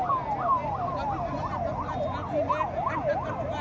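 Police vehicle siren sounding in quick repeated falling sweeps, about three a second. About halfway through it changes to a rapid rise-and-fall yelp.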